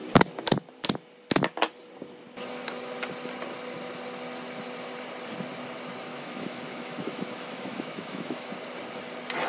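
Brad nail gun firing four sharp shots in quick succession into pine blocks. Then a steady mechanical hum with faint knocks, and a short run of clicks near the end.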